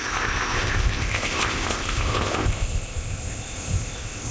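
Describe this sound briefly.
Mountain bike being ridden, heard from a camera mounted on the rider: steady rolling tyre noise and wind rushing over the microphone, with a deep rumble.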